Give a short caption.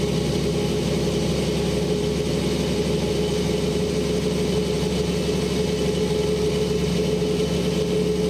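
The cabin sound of a 1994 Mercedes O405N city bus, its Mercedes OM447h six-cylinder diesel and ZF 5HP-500 automatic drivetrain running steadily. It is a low drone with a steady higher hum over it.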